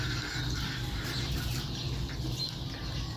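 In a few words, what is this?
birds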